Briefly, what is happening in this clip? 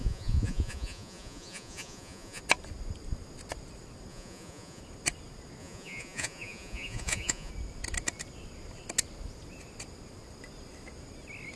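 Scattered sharp clicks and knocks with low thumps, from bamboo being worked by hand.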